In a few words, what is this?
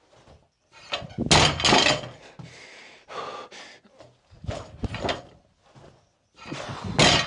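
barbell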